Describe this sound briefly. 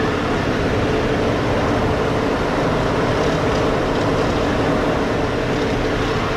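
Wright R-1820 Cyclone radial engines of a B-17G bomber running steadily, heard as a loud, unbroken drone from inside the bare-metal fuselage.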